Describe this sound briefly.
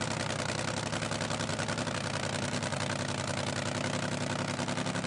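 Nitro-burning supercharged engine of an AA/FA fuel altered dragster cackling at a steady idle, a loud, rapid, rough run of firing pulses.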